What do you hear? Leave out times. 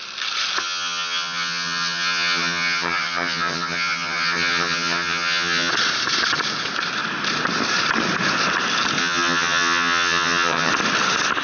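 Skis scraping and hissing over hard-packed groomed snow on a fast downhill run.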